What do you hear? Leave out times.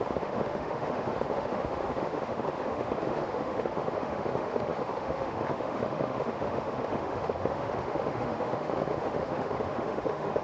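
Steady rain falling on a tarp shelter, mixed with the dense crackling sizzle of chicken pieces deep-frying in hot oil in a pan on a camping gas stove.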